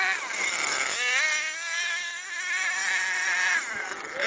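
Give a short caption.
HPI Savage 25 RC monster truck's small nitro two-stroke engine running at high revs with a high-pitched whine.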